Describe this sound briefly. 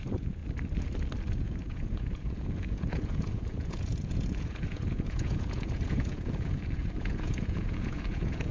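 Mountain bike rolling fast down a rough gravel track: wind buffeting the GoPro's microphone, with the tyres crunching over loose stones and the bike rattling and clattering over the bumps.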